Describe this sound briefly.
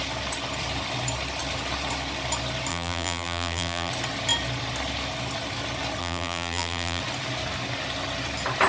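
Shredded chicken, shiitake and preserved mustard stem stir-frying in oil in a nonstick wok.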